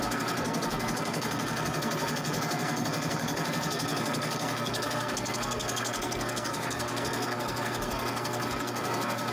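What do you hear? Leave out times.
Drill press motor running steadily, spinning a rubber hockey puck on a bolt while a hand-held chisel shaves its rim down like a lathe cut, with a rasping scrape over the motor hum.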